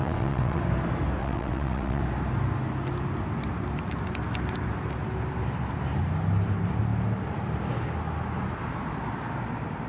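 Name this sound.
siren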